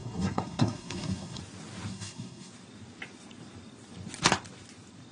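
Scattered rustling and light clicks of movement in bed, with one louder swish about four seconds in.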